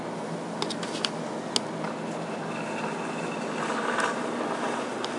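Steady hiss with a faint hum, broken by a few sharp clicks between a half and one and a half seconds in, then a louder rub and bump about three and a half seconds in as the handheld camera is picked up and swung around.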